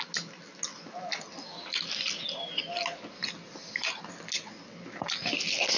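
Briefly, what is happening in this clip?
Close-miked wet chewing, with lip smacks and mouth clicks, from a person eating rice and fish curry by hand.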